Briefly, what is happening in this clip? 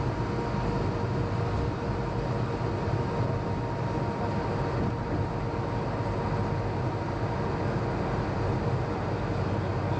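Cabin noise of an Avro RJ100 in flight, heard through the passenger window: the steady drone of its Lycoming LF507 turbofan engines and airflow, with a low rumble and two steady whining tones.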